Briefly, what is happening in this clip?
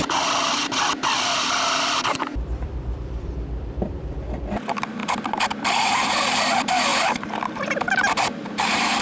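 A DeWalt 20V cordless right-angle drill drives a 3.5-inch hole saw through the plastic front wall of a truck's center console.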